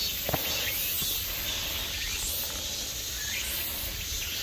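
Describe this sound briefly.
Insects buzzing in a steady chorus.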